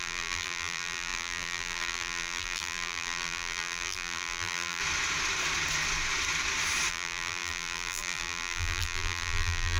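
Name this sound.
ambient noise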